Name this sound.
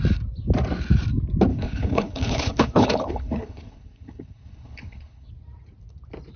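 water splashing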